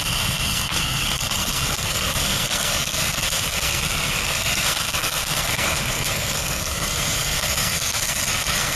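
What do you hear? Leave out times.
Small firework fountains spraying sparks: a steady fizzing hiss with scattered sharp cracks and pops.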